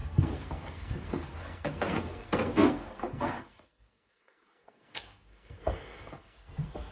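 Footsteps and knocks from a handheld phone being carried through the rooms, over a low rumble. About three and a half seconds in, the sound drops to dead silence for a second and a half, then comes back with a sharp click and more scattered knocks.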